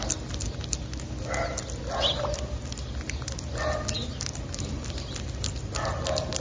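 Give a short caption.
Tabby cat chewing and smacking wet cat food from a plastic dish close to the microphone, with fine wet clicks throughout.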